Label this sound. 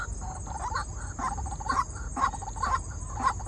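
waterhen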